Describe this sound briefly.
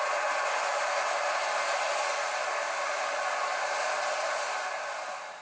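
Steady rushing noise with no distinct tones or rhythm.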